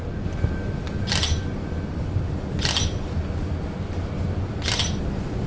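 DSLR camera shutter firing three times, about a second and a half to two seconds apart, each a short sharp click, faint over a low steady room hum.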